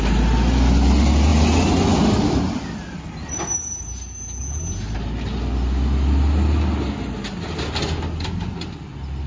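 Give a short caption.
Peterbilt automated side-loader garbage truck working the curb: its engine revs up and down over and over as the hydraulic arm grabs, lifts and dumps a green-waste cart. Sharp clanks and bangs of the cart and arm and hisses of air come through.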